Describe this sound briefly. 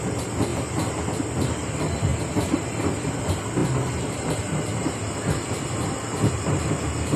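LG Direct Drive 7 kg front-load washing machine on its wash cycle, the drum tumbling the wet load.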